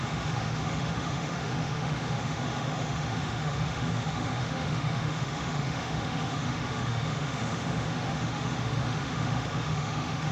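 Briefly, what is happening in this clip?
Kitchen ventilation fan running steadily: a constant motor hum with rushing air.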